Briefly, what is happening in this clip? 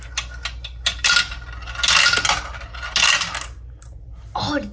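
Marbles rolling and clattering down a plastic marble run, rattling through its tubes and funnels.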